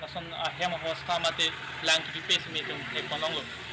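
A man speaking continuously, over a steady low hum.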